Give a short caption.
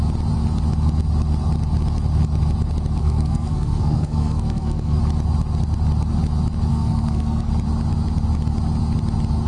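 Cessna 172's piston engine and propeller running steadily in cruise, a loud, even drone heard from inside the cabin.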